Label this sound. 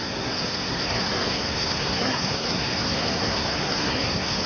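rushing water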